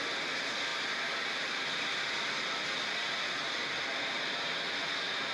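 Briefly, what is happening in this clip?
GWR Castle-class steam locomotive 7029 Clun Castle giving off a loud, steady hiss of escaping steam as it draws slowly into the platform. There is no beat of exhaust.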